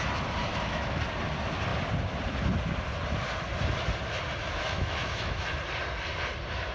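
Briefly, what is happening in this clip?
Delta Boeing 777-200ER's twin jet engines on final approach and landing.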